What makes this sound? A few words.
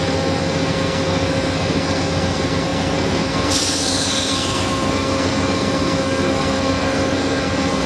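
passenger train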